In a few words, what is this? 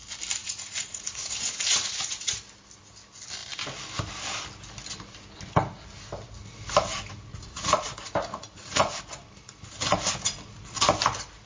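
kitchen knife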